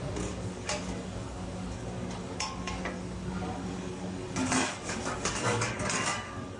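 Metal utensils clinking against a large cooking pot: a few single clinks, then a run of clattering about four seconds in. A steady low hum runs underneath.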